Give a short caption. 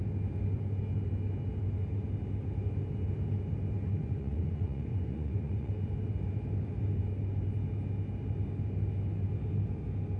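Turboprop engine and propeller of an ATR 72 heard inside the cabin in flight: a loud, steady low drone with a fainter higher whine over it, unchanging throughout.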